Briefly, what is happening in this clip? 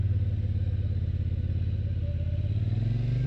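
Engine of a 2011 Polaris Sportsman 850 Touring ATV, a twin-cylinder, running under way. Its pitch rises and falls several times with the throttle.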